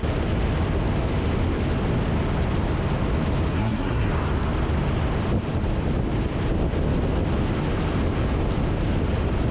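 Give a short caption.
Triumph Tiger 1200's three-cylinder engine running at a steady cruise, with a heavy rush of riding wind over the microphone.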